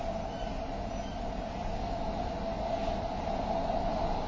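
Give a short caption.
Doha Metro train running on its track, heard from inside the front car.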